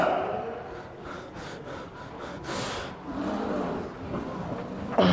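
A man grunting and breathing hard as he strains through reps on a heavy leg press. A loud grunt falls in pitch at the start, breathy exhales follow, and another short grunt comes near the end.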